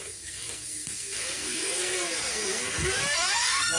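A long wavering cry that swoops slowly up and down in pitch, starting a little over a second in.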